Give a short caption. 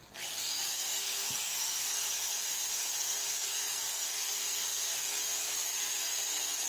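Chain-mounted electric pipe hole-cutting drill on a steel fire-sprinkler pipe.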